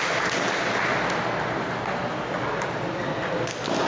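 Table tennis balls clicking off bats and table tops in quick, irregular strikes during a rally, over the steady hubbub of a busy hall with other tables in play.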